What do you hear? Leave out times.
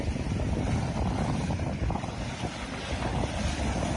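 Sea waves washing and splashing over low rocks at the water's edge, with wind buffeting the microphone in a steady low rumble.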